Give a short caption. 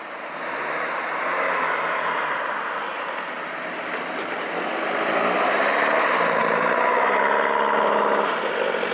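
A car driving past on the road.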